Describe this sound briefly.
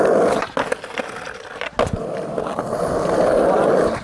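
Skateboard on stone ledges.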